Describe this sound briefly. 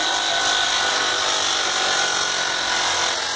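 Combat robots' weapon and drive motors running with a steady whine and a grinding hiss as the robots push against each other.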